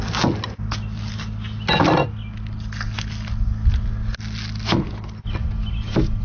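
Clinks and knocks of cooking utensils and containers while meatball ingredients are prepared: about five sharp separate hits and a short rattling cluster about one and a half seconds in, over a low steady hum.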